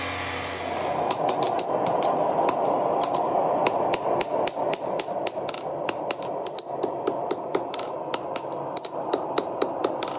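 An abrasive chop saw cutting through steel bar for a little over a second. Then a hammer forges a red-hot steel horseshoe on an anvil, with rapid, ringing blows about three or four a second.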